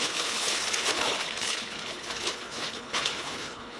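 Clear plastic packaging bag crinkling and rustling as a garment is pulled out of it and handled, loudest in the first couple of seconds and tapering off.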